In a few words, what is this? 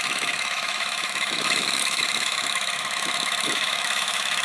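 tractor engine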